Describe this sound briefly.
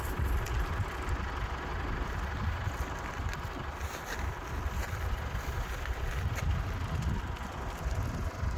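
Wind buffeting a phone's microphone outdoors: a steady, unsteady-flickering low rumble with a hiss above it.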